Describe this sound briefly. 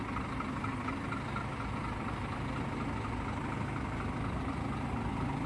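Scania K410 coach's diesel engine idling steadily.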